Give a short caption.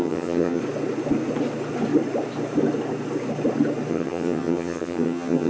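Aquarium water bubbling and gurgling steadily, over a low steady hum.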